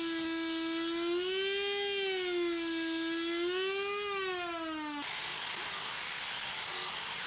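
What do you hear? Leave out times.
Small high-speed electric carving tool whining as it works the wood, its pitch dipping and rising with the load, in two stretches.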